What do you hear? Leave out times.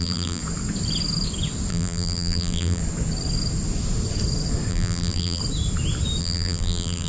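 Insects chirping.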